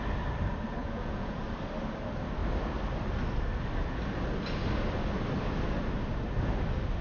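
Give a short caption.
Steady low rumble of a car driving through city street traffic.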